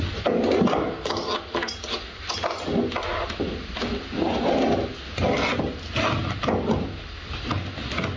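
Plastic parts of a small electric food chopper and a plastic plate being handled and set down on a table: a run of irregular knocks, clatters and rubbing, with no motor running.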